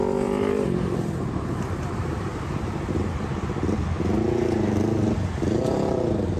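Sport motorcycle engine held at high revs on a steady note that stops about half a second in, then two revs about three and a half and five and a half seconds in, each rising and falling in pitch, over road traffic noise.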